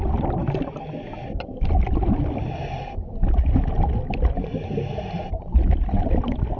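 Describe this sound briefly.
Scuba diver breathing through an EXO-26 full-face mask underwater.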